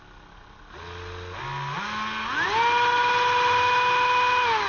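Ryobi ONE+ cordless rotary tool's motor whining as its speed is turned up from the minimum: the pitch climbs in a few steps, then rises smoothly to a high, steady whine. Near the end it begins to wind down.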